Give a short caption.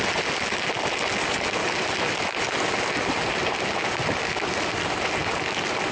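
Outdoor ambient noise: a steady hiss dotted with many small crackles and ticks.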